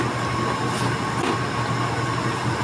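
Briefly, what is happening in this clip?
Pan of water simmering with tocino (sweet cured pork) in it, over a steady hum.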